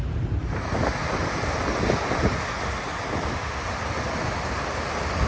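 A large flow of water rushes down a hydroelectric power station's bypass channel in a waterfall-like cascade of white water, diverted there because of a machinery failure at the plant. The rush is steady, and grows fuller and brighter about half a second in. Wind buffets the microphone underneath.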